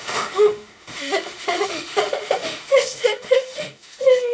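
A young girl laughing in a long run of quick pitched pulses, starting about a second in.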